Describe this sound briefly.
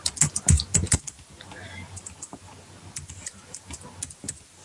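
Typing on a computer keyboard.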